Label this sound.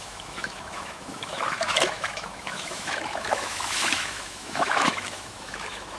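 water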